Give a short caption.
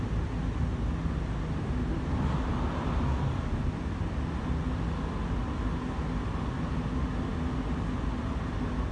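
Interior running noise of a Sydney Trains K-set double-deck electric train at speed, heard from inside the carriage: a steady rumble of wheels on rail with a faint hum.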